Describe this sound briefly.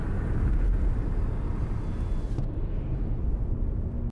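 A car driving along the road: a steady low rumble of engine and tyre noise.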